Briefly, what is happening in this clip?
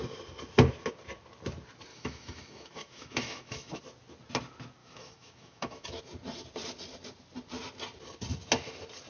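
Plastic sink drain fittings being handled and pushed together under a kitchen sink: scattered light knocks, clicks and rubbing of plastic on plastic.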